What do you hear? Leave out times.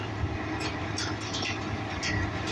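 Car engine running at low speed, heard from inside the cabin while the car creeps through a rail shuttle wagon.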